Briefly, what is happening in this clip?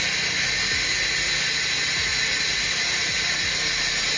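Steady low hum with a constant hiss, unchanging throughout.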